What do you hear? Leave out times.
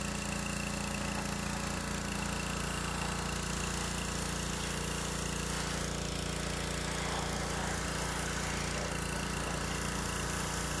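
Small gas engine of a pressure washer running steadily at one speed, with the hiss of the high-pressure water jet spraying onto a car's body.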